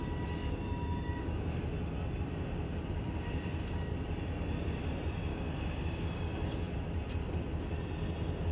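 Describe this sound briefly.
Freight train cars rolling past, with a steady low rumble.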